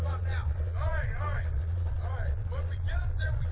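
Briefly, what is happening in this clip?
Voices and a steady low rumble around a Slingshot reverse-bungee ride capsule.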